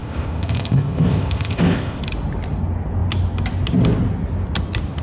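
Torque wrench ratcheting and clicking as the camshaft bearing cap bolts on a 1.8 F18D4 cylinder head are tightened to torque. A series of sharp clicks, the strongest about two and four seconds in.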